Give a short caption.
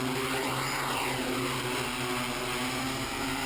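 MikroKopter hexacopter's six motors and propellers buzzing in low flight, the pitch wandering up and down as the throttle and tilt change.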